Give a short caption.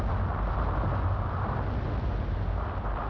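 Wind buffeting a camera's microphone while windfoiling: a loud, steady low rumble with a rushing hiss above it.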